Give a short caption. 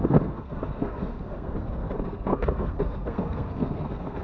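Wind buffeting the microphone of a camera on a mountain bike riding down a rough, muddy trail, a dense rumble with scattered knocks and rattles from the bike hitting bumps. It starts suddenly just after a moment of silence.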